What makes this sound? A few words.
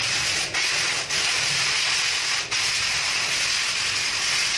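gas hiss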